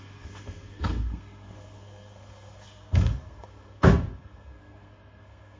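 Three dull thumps over a low steady hum. The second and third come about a second apart, and the last is the loudest.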